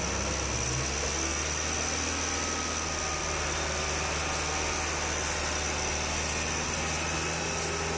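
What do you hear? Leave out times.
Massey Ferguson tractor's diesel engine running hard under a heavy load, pulling an overloaded sugarcane trolley.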